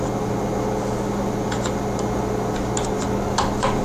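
Computer keyboard keys clicking faintly a few times, in scattered keystrokes with a short cluster near the end, over a steady low electrical hum.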